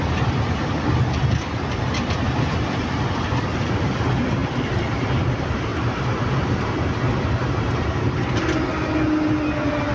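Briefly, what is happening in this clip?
Steady engine and road noise of a van driving along, heard inside the cabin.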